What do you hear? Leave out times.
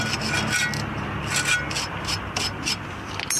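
Stiff bristle brush scrubbed back and forth over dirty steel suspension parts, rapid repeated scratching strokes as the mounting area is cleaned of dirt.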